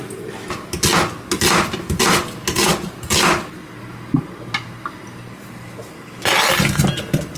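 Kitchen clatter: five short scraping clatters of cookware and utensils, about half a second apart. Near the end, food goes into a hot pot and starts sizzling loudly.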